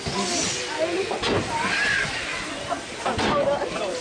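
Steam yacht swing-boat ride in motion: loud hissing rushes about two seconds apart, at about one and a half seconds in and again near the end, with people's voices underneath.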